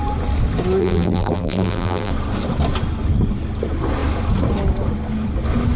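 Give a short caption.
Steady wind and water noise on a small fishing boat at sea.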